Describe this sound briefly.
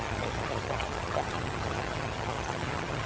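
Steady rush of a fast-flowing river's current, an even wash of moving water with no breaks.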